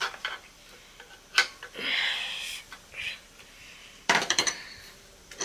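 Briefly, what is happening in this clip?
Sharp metal clicks and scraping from hand tools working a spring washer and the plastic cooling fan off an air compressor's motor shaft.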